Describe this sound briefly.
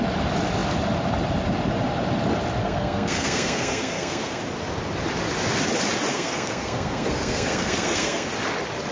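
Seawater sloshing and washing around small floating ice chunks, with wind noise on the microphone.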